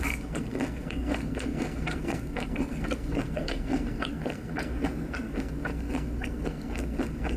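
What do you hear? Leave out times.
Biting and chewing of breadcrumb-coated fried jumbo shrimp.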